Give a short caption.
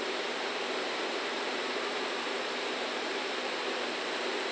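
A standing EF65 electric locomotive with its equipment running: a steady whirring hum under the station's background noise.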